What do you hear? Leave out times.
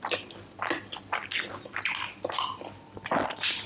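Close-up chewing of a crispy fried Burger King Crunchy Chicken Volcano shell: irregular small crunches and wet mouth clicks.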